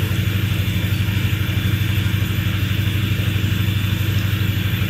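A motor running steadily: a low, even hum with a fast regular pulse.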